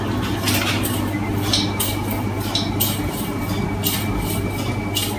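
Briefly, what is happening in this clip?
Home-built magnet crankshaft machine running on small electric motors: a steady low hum with repeated light metallic clicks and rattles from the moving parts.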